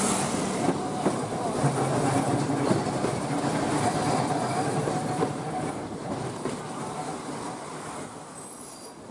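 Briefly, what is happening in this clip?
Vintage 1904 tramcar rolling along the track, heard from aboard: a steady rumble and clatter of wheels on rail with a thin wheel squeal now and then.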